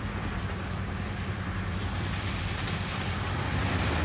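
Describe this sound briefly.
Mahindra Thar SUV driving through a muddy, puddled track, its engine running steadily under the wash of tyres churning and splashing through mud and water.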